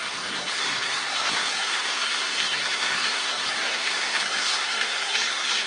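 Steady hiss of running water, like a small stream flowing nearby.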